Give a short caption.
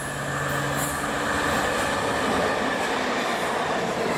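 Class 73 locomotive-hauled test train approaching and passing. A steady low hum gives way to the rush of wheels on the rails, which grows louder as the train draws level.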